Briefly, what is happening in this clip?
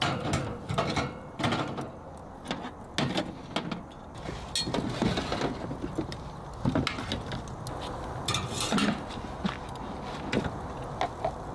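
Oysters in the shell being set down one after another on a metal grill grate with tongs: irregular clacks and scrapes of shell against metal.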